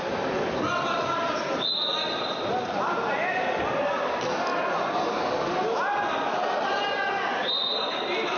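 Several people shouting and calling out over one another in a large, echoing sports hall. Many of the calls rise in pitch.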